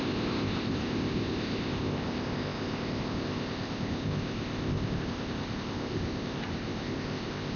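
Steady rush of water pouring out of a dam spillway into the pool below.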